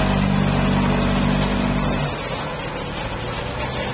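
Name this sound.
traffic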